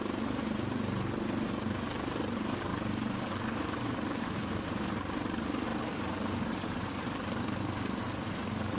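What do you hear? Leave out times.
Helicopter setting down on a helideck, its turbine engines and main rotor running steadily at full speed.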